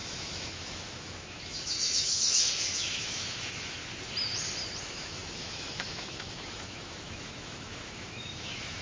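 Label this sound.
ambience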